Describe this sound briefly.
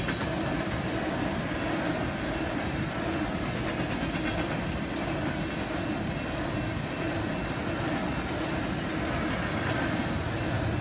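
BNSF coal train's cars rolling past: a steady rumble with wheel clatter on the rails.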